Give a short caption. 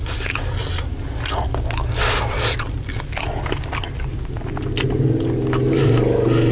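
Close-miked eating sounds: fingers picking apart and squelching spicy fried tilapia and rice, with small wet clicks and chewing.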